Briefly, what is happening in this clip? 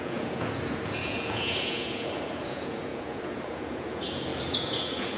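Basketball game on a hardwood gym floor: sneakers squeak again and again and a ball bounces, echoing in a large hall.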